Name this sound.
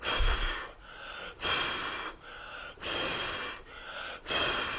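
noodle slurping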